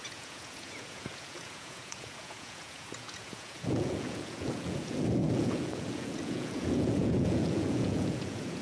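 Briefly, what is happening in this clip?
Steady rain, with scattered drops ticking close to the microphone.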